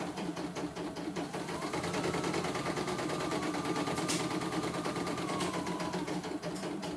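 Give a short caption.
CNY E900 embroidery machine stitching a test run after repair, its needle mechanism running with a steady, even clatter.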